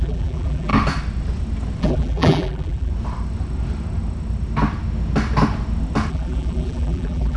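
Computer mouse and keyboard clicks: several short, sharp clicks scattered through the stretch, the sharpest about two and a half seconds in, over a steady low hum.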